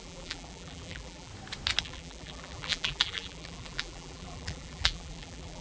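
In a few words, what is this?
engine parts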